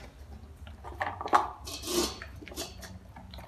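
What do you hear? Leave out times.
Large dog chewing dry kibble from a metal bowl: irregular crunches, loud at times, with pauses between mouthfuls.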